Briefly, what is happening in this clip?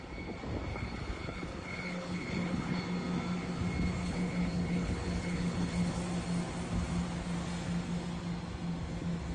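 CrossCountry Class 170 Turbostar diesel multiple unit passing, its diesel engines giving a steady hum over the rumble of wheels on rail.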